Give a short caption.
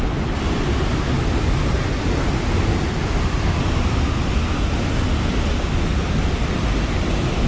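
Large waterfall plunging onto rocks: a steady, loud rush of falling water, heaviest in the low end, its character shifting slightly a few times.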